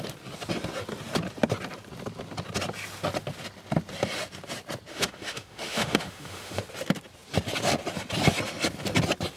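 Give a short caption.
Hands rubbing and scraping a stiff foam-and-felt trim panel as it is pushed and tucked into place under a Volkswagen Passat B6's dashboard. Irregular scrapes and small knocks run throughout.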